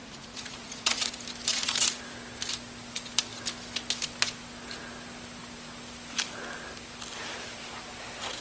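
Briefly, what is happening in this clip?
A kitten's claws scratching and scrabbling at a wicker basket: irregular short scratches and crackles, some coming in quick flurries.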